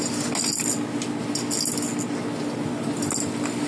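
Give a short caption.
French bulldog puppies scuffling on cloth among tinsel garland and a rattle ball toy, making irregular bursts of light rustling and clicking over a steady low hum.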